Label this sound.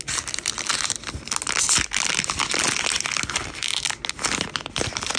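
foil wrapper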